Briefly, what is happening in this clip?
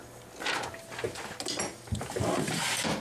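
Handling noise at a jeweller's wooden workbench: several short knocks and clicks as tools and objects are moved, with rustling between them.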